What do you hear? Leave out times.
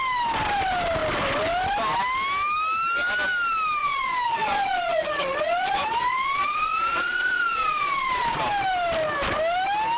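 Police siren wailing.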